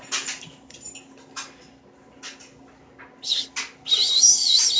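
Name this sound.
puppy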